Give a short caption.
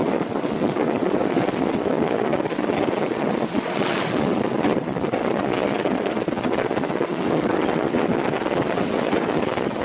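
Steady wind buffeting the microphone, over choppy harbour water sloshing against the pontoon.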